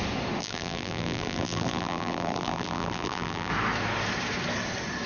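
A few sharp knocks and scuffs as two people sit down on plastic milk crates on a gritty concrete floor, over a steady low background hum.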